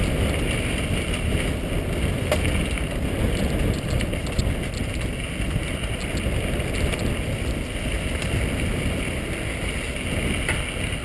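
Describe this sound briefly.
Mountain bike rolling fast down a dirt trail.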